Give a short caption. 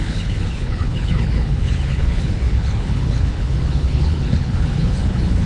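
Wind noise on the phone's microphone, a steady low rumble, with faint distant voices and calls from players on the pitch.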